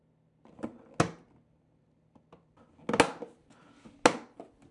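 Hard plastic clicks and snaps from the Creality CFS Lite filament box's top feeder unit as it is unlatched, lifted for service and pressed back into place. There are several sharp clicks with a few faint ticks between them, and the two loudest come about three and four seconds in.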